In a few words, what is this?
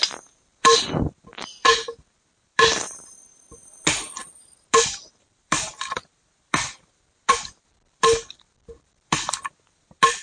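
wood chopping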